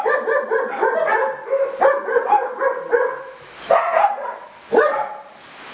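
Dogs barking and yipping in a string of short calls, several in quick succession with brief pauses between runs.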